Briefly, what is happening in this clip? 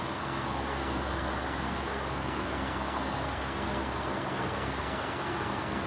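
Steady, even hiss of room noise with a faint low hum underneath, unchanging throughout.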